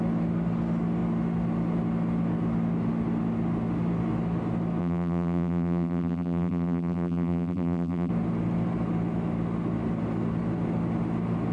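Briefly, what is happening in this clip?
Boeing 747-400 cabin noise beside the wing: the steady, loud sound of its General Electric CF6-80C2 turbofan engines and rushing air, with a constant low drone underneath.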